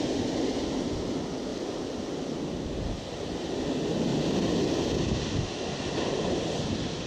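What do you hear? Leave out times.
Rough sea surf breaking and churning against rocks below, rising and falling in three big surges.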